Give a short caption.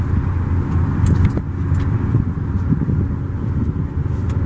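Engine idling steadily: a low, even hum with scattered sharp clicks over it.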